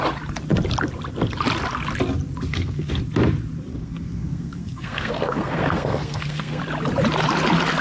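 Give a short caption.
Kayak paddling: a double-bladed paddle dipping and pulling through pond water in irregular strokes, with splashes and drips.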